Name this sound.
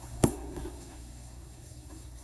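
knock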